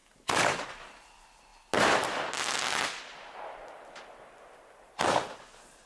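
Nico Bombenrohr, a large Roman candle, firing: a run of loud bangs, one about every second or so, two of them close together a little before the middle, each trailing off in a rumbling echo.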